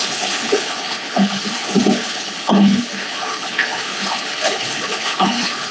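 Raw chicken pieces sizzling in hot oil in a large nonstick pot, being seared until they change colour, with the knocks and scrapes of a wooden spoon stirring them; the loudest knock comes about two and a half seconds in.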